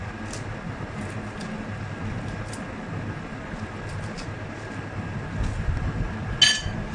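Knife cutting kernels off a corn cob into a bowl: faint, crisp scrapes over a steady background hum. About six and a half seconds in there is a single sharp clink.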